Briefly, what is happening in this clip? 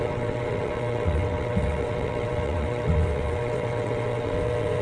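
Steady electrical mains hum, with a few soft knocks from handling a wooden cabinet door at its hinge.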